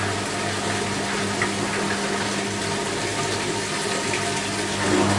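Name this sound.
washing machine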